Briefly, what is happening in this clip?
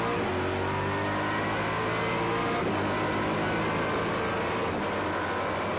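Mercedes C63 AMG race car's V8 engine heard from inside the cockpit, revving up through the gears with a drop in pitch at each upshift.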